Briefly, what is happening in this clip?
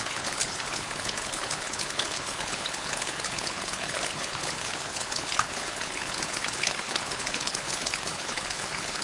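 Steady rain: a dense hiss scattered with many small drop ticks.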